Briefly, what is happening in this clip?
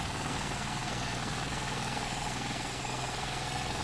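Chinese-made 'dompeng' diesel engine of a racing boat running flat out under way, loud and steady, with a steady high whine over the engine noise.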